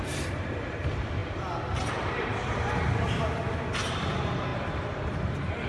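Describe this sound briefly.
Busy gym background.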